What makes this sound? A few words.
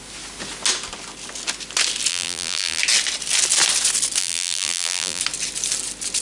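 hand handling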